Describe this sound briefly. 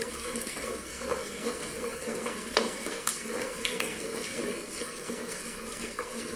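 Wooden hand masher (mathu) churning cooked kumutti keerai greens in a clay pot to make kadaiyal. A steady mashing noise is broken by many small knocks of wood against the pot.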